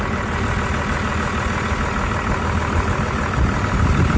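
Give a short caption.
An engine idling steadily.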